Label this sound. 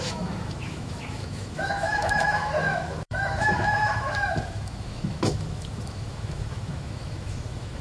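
rooster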